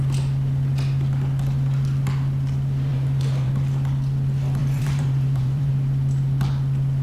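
Laptop keyboard keystrokes, irregular single clicks spaced about half a second apart as a terminal command is typed and output paged through, over a steady low hum.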